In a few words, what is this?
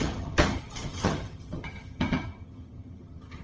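freezer drawer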